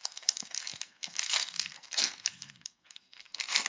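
Foil wrapper of a Yu-Gi-Oh! booster pack being torn open and crinkled by hand, a run of crackling rustles that is loudest about one and a half seconds in and again just before the end.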